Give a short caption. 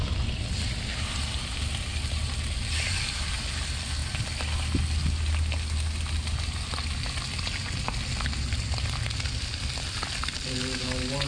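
Lobster meat frying on a Blackstone flat-top griddle: a steady sizzle with scattered crackles.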